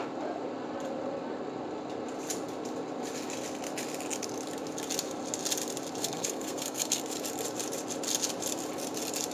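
Pan of galunggong simmering in adobo sauce, a steady hiss over a constant low hum. From about two and a half seconds in comes dense crackling, thickest in the second half, as a plastic sachet is squeezed out over the pan.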